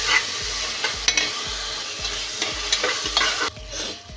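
Chopped onions frying in hot mustard oil in a pressure cooker, sizzling while a metal spatula stirs and scrapes against the pot with repeated short scrapes. The sizzle falls away sharply near the end, and one last sharp scrape comes just before the end.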